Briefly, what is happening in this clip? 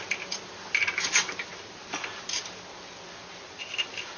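Small metal parts handled and fitted by hand: scattered light metallic clicks and ticks.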